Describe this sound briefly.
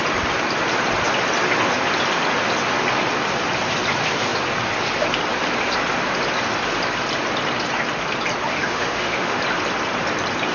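Steady rain falling, an even hiss with scattered sharper ticks of single drops.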